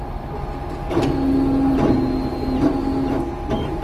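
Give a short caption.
Flatbed UV LED printer running a print job.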